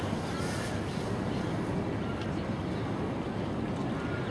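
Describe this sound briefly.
Open-air ambience: a steady background rush with short chirping bird calls scattered throughout.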